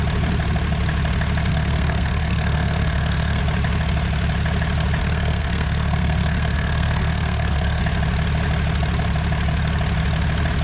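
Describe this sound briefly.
Fairchild PT-26 Cornell's Ranger inverted inline-six engine idling steadily.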